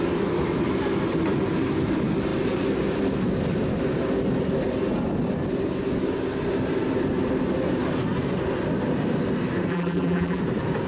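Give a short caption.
Super Sport class racing powerboat engines running at speed: a loud, steady drone.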